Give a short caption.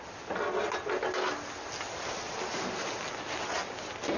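Wrench clinking and rattling on a battery's positive terminal bolt as the cable clamp is tightened.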